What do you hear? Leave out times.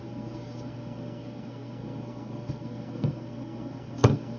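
Fingertip taps on a smartphone touchscreen: a handful of short light taps.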